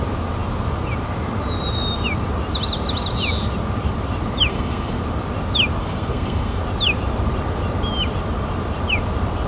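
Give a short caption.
Birds calling.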